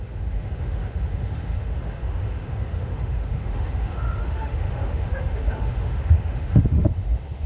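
Steady low rumble of a car, heard inside the cabin, with faint voices in the middle and a short voice sound near the end.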